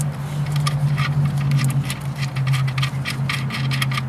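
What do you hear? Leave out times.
Small metal clicks and taps, irregular and frequent, as the hot wire's nut is run onto the alternator's output terminal stud with a hand tool.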